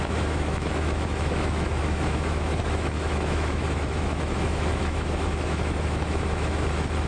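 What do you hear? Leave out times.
Light aircraft's engine and propeller droning steadily in cruise flight, a steady low drone. It is heard from a camera on the tail, with wind rushing over the microphone.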